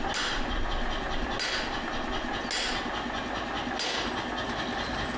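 Hand hammer striking hot steel on an anvil: four ringing blows a little over a second apart, as a blade is forged out.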